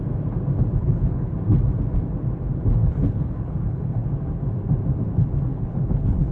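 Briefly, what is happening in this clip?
Car driving on the road: a steady low rumble of tyre and engine noise, with a few faint knocks from the ride.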